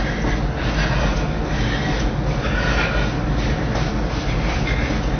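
Sneakers tapping and scuffing on a foam exercise mat in quick, uneven steps while jogging in place, over a steady low hum.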